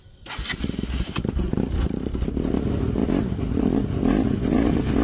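Bajaj Pulsar motorcycle engine starting about half a second in, then running with the throttle opened a little so it grows louder. The owner says this bike keeps shutting off by itself.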